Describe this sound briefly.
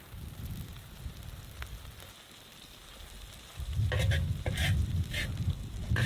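Vegetables and egg frying in a wide metal pan over a gas burner, with a metal spatula stirring the food.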